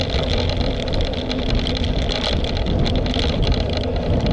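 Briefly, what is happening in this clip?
Cyclocross bike ridden fast over bumpy grass, heard from a camera mounted on the bike: a steady low rumble with constant rattling and a few sharp knocks over bumps.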